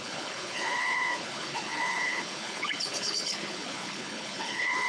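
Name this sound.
macaque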